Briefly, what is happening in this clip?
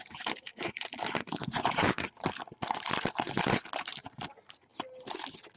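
Foil wrapper of a trading-card mini box crinkling and crackling as it is torn open and pulled off.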